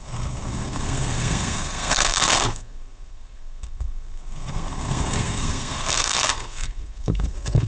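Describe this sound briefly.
Knife blade slicing through kinetic sand, each cut a dry, grainy scrape. First come two long, slow cuts.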